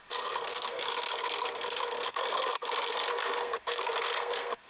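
Fast typing on a computer keyboard: a dense, continuous run of keystrokes with a faint steady tone under it, broken by several abrupt cuts.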